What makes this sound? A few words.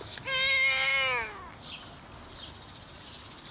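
cat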